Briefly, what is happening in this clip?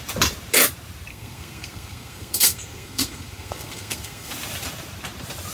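Sticky raisins being broken apart by hand from a glass measuring cup over a stainless steel mixing bowl: mostly quiet, with a handful of sharp clicks and knocks.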